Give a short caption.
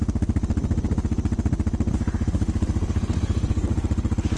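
Snowmobile engine idling steadily, a rapid even putter with no change in speed.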